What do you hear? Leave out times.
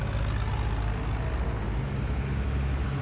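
Zetor tractors' diesel engines running as the tractors drive past one after another, a steady low engine drone that swells and fades as each one nears and goes by.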